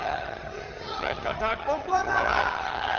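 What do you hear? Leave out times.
Raised voices calling out and echoing in a wrestling hall, fainter and higher than the commentary, with low thuds underneath.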